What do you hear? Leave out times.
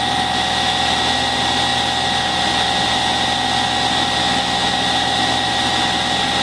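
Table saw running with a steady whine.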